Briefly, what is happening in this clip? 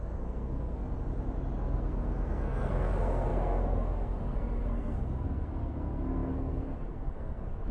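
Steady low rumble of engine and road noise from driving in city traffic.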